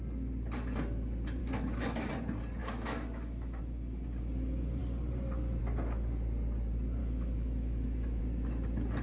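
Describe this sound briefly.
Hitachi Zaxis 110 excavator's diesel engine running steadily as it works the boom and bucket, with frequent sharp clanks and knocks from the working machine as the bucket digs and sets down mud.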